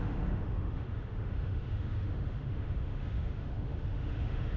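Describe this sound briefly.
Steady low rumble of road traffic heard while moving along the road, with a vehicle horn giving two short toots.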